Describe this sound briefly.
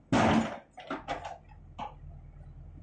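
Backhoe loader's diesel engine running steadily while its steel bucket digs through broken concrete and rubble: a few sharp, loud knocks of the bucket striking concrete, and longer stretches of rubble and soil scraping and clattering as the bucket drags and lifts.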